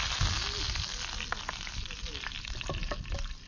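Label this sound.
frying pan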